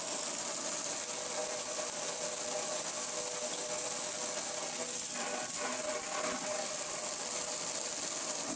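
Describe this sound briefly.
Pressure washer spraying a jet of water onto a metal gas grill: a steady loud hiss and spatter with a steady underlying whine.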